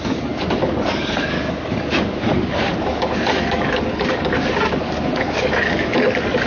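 Net hauler on a small fishing boat hauling in a set net: steady mechanical clatter with irregular knocks.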